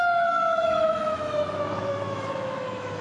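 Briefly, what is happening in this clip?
E-One fire engine's siren on an emergency run.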